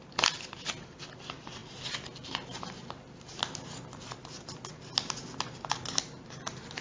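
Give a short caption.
Double-sided origami paper being folded and creased by hand, crinkling in irregular short crackles.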